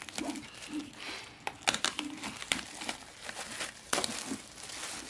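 Plastic shrink wrap crinkling and crackling in irregular bursts as it is peeled off a cardboard punchboard of game tokens.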